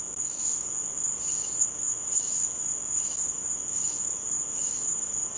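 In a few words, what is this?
cricket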